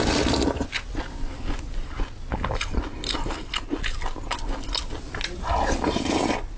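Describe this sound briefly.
Close-miked eating of a thick sesame and passion-fruit yogurt from a plastic tub: a steady run of small crackles and crunches from chewing the seeds. There are several longer slurping sips.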